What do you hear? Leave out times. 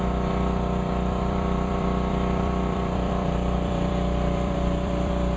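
An engine running steadily at a constant speed, a low hum that holds its pitch throughout.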